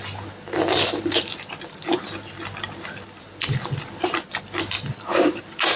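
Mouth sounds of eating spaghetti by hand: noodles slurped in and wet chewing in short, scattered bursts, with a sharp slurp about five and a half seconds in, the loudest of them.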